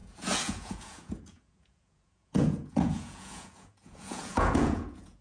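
Cardboard box scraping on a wooden shelf as it is pushed and tipped onto its side, then set back down, with several sharp thunks in the middle and near the end.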